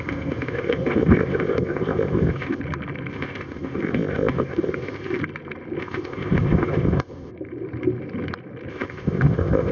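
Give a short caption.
Underwater sound picked up by a diving camera: a steady, rumbling, gurgling wash of water with the bubbles of scuba divers exhaling through their regulators.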